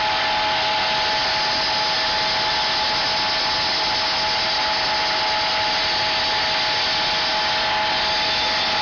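Belt grinder running at a steady whine, with the thin steel blade of a Cold Steel Latin machete held against the moving belt and giving a grinding hiss. The first passes are taking off the machete's black coating before the edge is reworked.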